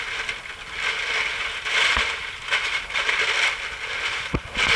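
Sheets of packing paper crinkling and rustling as they are pulled out of a box and crumpled, with two sharp knocks, one about two seconds in and one near the end.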